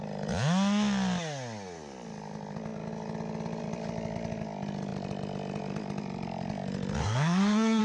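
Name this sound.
chainsaw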